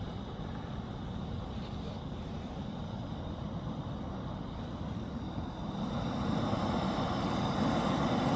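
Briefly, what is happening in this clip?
Coleman FyrePower camping gas stove burning steadily under a pot of water.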